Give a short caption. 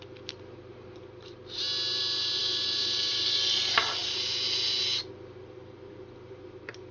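DC motor and metal reduction gearbox of a high-torque 360-degree servo, driven from a radio transmitter stick. It whirs in a few short blips.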